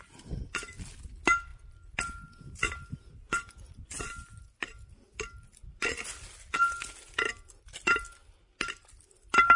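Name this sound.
pickaxe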